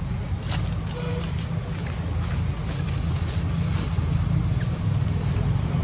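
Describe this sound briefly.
Forest insects calling: a steady high-pitched drone.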